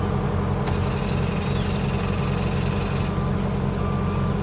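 Large motor yacht's engines running at a slow, steady cruising speed: a deep, even drone.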